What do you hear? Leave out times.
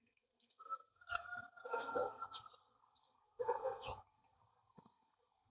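A bird calling.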